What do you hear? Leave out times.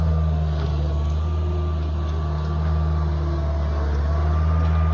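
Bobcat 743 skid-steer loader's engine running steadily as the machine works and drives, with a steady high whine over its low hum and a few sharp knocks.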